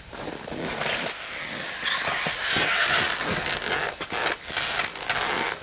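Rustling and scraping of fur and winter clothing as a dead wolf is hauled off a wooden sled and held upright, loudest about two to four seconds in.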